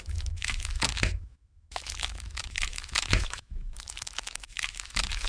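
Steel knife blade slicing and pressing through lipstick, a crisp crunching crackle with sharp little clicks. It comes in three stretches, broken by brief silences about one and a half and three and a half seconds in.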